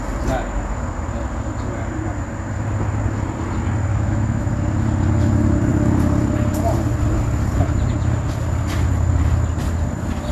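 A small engine-driven blower running with a steady low drone, pushing air through a long flexible duct. The drone grows louder about three to five seconds in.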